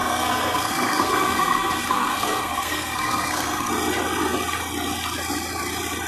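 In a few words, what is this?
disc mower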